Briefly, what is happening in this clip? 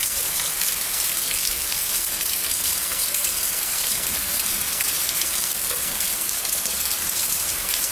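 Heavy rain falling steadily onto a flooded tiled yard, splashing into the standing water.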